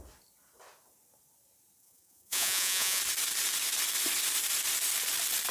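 Thin slices of raw marbled beef sizzling on a hot electric grill plate as they are laid down with chopsticks; the steady sizzle starts suddenly about two seconds in, after a few faint short sounds.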